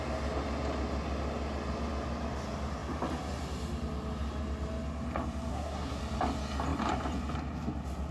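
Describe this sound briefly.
Tata Hitachi hydraulic excavator running while it digs, its diesel rumble and steady hydraulic whine strengthening and easing a few times as the boom and bucket work.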